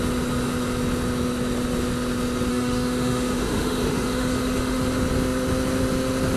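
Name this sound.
motorcycle engine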